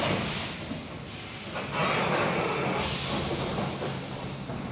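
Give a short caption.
3D EPS panel wire-welding machine at work: repeated bursts of compressed-air hiss from its pneumatic cylinders, with a few sharp mechanical knocks over a steady low hum.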